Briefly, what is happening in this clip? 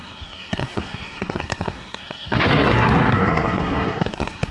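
Diwali fireworks: a string of sharp firecracker bangs with several falling whistles.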